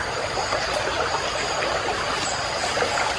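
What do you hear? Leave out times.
Steady forest ambience of a running stream and insects holding two steady high tones, with scattered sharp clicks and snaps from a bamboo stick poking through dry leaf litter and roots.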